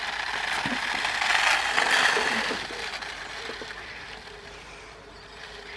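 Toy RC buggy's small electric motor and gears whirring, with its tyres on a tarmac path. The sound grows louder to a peak about one and a half seconds in, then fades as the car drives away.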